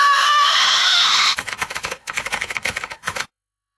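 A man's hysterical, high-pitched shrieking laugh for about a second and a half, breaking into a rapid string of short clicking gasps that cut off abruptly about three and a half seconds in.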